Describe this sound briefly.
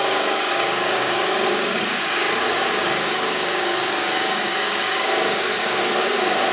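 Cordless drill running steadily under light pressure, driving a 3/4-inch hole saw through a boat's fibreglass gel-coat deck.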